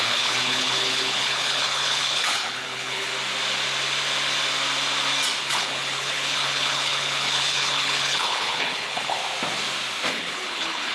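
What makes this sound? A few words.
angle grinder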